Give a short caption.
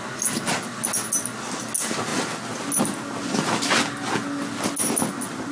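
Scattered light taps and rustles as a pit bull wags its tail and moves about on a bed beside a cat.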